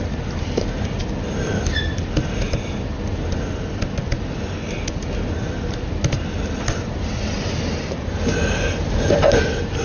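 Computer keyboard keys clicking in irregular keystrokes as a terminal command is typed, over a steady low room hum.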